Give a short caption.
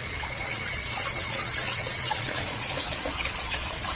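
Hot-spring water pouring from a wooden spout into a round stone bath tub, a steady splashing.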